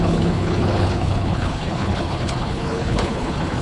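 Steady, low car-cabin rumble from the engine and running gear, with a faint low hum that fades away in the first second and a half and two faint ticks in the middle.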